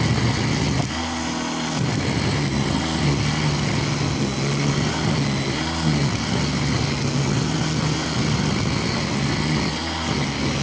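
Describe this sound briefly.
DEWALT DCST922B 20V cordless string trimmer running steadily with its line spinning.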